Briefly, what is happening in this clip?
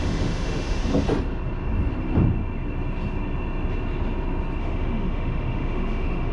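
Randen (Keifuku Electric Railroad) railcar running along the Kitano Line, with steady wheel and motor running noise and a faint wheel squeal.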